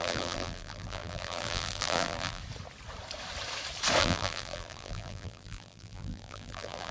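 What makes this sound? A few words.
water splashing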